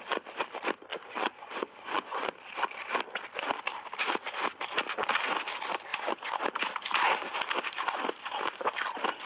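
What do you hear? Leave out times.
Close-miked crunching of shaved ice with berries being chewed in big mouthfuls.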